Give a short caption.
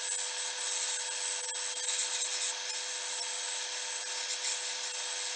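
Wood lathe running with a steady hum while a hand-held turning gouge scrapes and cuts the face of a spinning wooden disc, in several bursts of cutting with short pauses.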